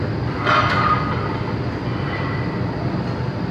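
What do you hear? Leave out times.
Loaded barbell set back into the hooks of a steel power rack.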